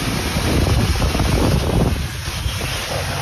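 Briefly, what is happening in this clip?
High-pressure water spraying steadily from a self-serve car wash wand onto a car.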